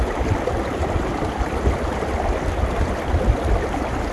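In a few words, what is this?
stream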